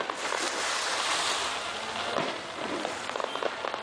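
Fireworks crackling overhead: a dense hiss of small pops and snaps from crackling stars, with one sharper bang about two and a half seconds in and a quick run of pops near the end.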